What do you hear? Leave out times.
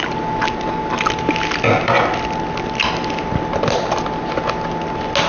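Kitchen shears cutting through the thick shell of a giant boiled lobster claw: scattered sharp snips and cracks.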